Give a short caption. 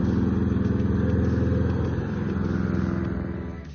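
Mountfield SP535 HW self-propelled petrol lawn mower with a Honda engine, running steadily while cutting grass.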